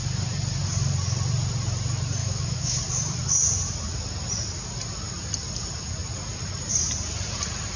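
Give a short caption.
Steady high-pitched drone of insects, with a low rumble underneath. A few short high chirps cut in.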